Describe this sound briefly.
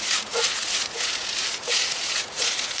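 Wood fire crackling under a steel wok of cabbage and vegetables frying with a steady sizzle, the crackle and hiss swelling in louder spells now and then.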